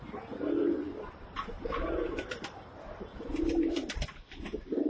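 Domestic pigeons cooing, a string of low coos about a second apart, with a few sharp clicks near the middle.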